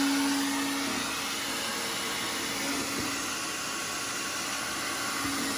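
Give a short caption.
Hand-held hair dryer running steadily, a whirring blow with a steady motor hum, aimed at ice on a frozen-over freezer defrost drain to melt it open.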